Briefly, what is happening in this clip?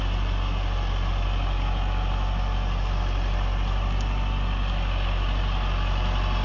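Lamborghini 874-90 Turbo tractor's diesel engine running steadily under load while pulling a reversible plough through the soil.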